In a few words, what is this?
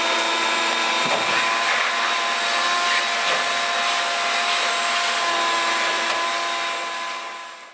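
vacuum cleaner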